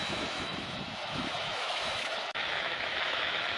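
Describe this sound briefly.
Hiss and crackle of static from a distant AM broadcast station heard on a radio receiver.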